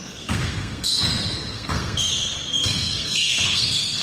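Basketball game play: sneakers squeaking repeatedly in short high squeals on the court, with a basketball bouncing.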